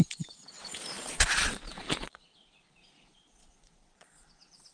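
A few sharp knocks and a brief rustle, then quiet outdoor air with a small bird giving a short, high trill near the end.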